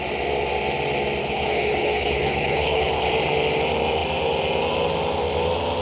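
A steady, unchanging droning hum with many sustained low tones and a faint hiss above them.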